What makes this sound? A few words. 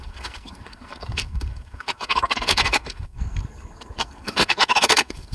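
hardware handling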